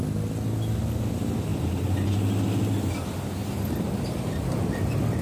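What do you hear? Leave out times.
Car and pickup engines running in slow street traffic.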